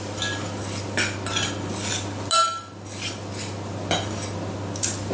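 A spoon stirring a dry flour mix in a glass bowl: soft scraping with light clinks against the glass, and one sharper clink about two and a half seconds in.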